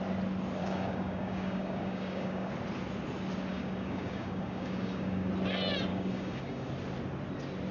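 A gull gives one short, wavering mewing call about six seconds in, over a steady low hum.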